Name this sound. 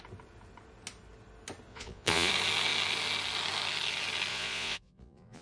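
blender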